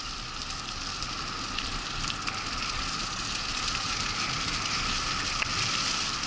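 Wheels of a dog-drawn scooter rolling fast over a leaf-covered dirt trail: a steady rushing noise with scattered small clicks, slowly getting louder.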